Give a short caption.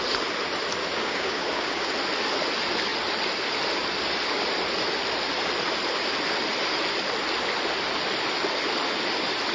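Shallow creek water rushing steadily over a rocky riffle close by.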